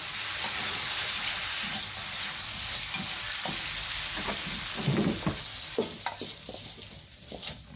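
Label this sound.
wok frying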